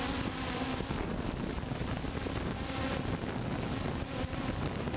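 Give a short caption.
DJI Phantom 2 quadcopter's electric motors and propellers humming steadily, heard close up from the camera it carries, with wind on the microphone.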